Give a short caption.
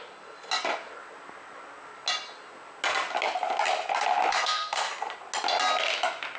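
A spoon clattering and scraping against a stainless steel bowl while toy blocks are scooped. It comes in runs of quick clinks separated by short pauses.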